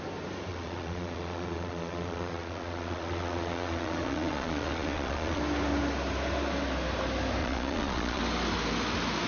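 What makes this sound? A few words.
truck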